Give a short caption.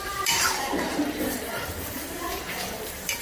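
A metal spatula stirring in an iron karahi, with a few sharp clinks against the pan.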